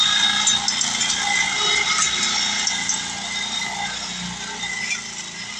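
Home-built electric tractor driving along under power, its electric drive giving a steady whine over a low hum. It grows gradually quieter in the second half.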